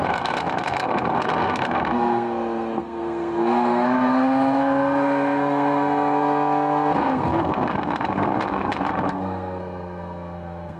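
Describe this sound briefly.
BMW G80 M3 Competition's twin-turbo inline-six running through a Fabspeed turbo-back exhaust with the valves open, revving up and down as it is driven.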